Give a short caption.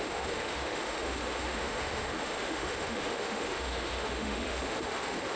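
Shallow mountain river flowing over stones and pebbles, a steady babbling wash of water. Several times, brief series of high bird chirps sound above it.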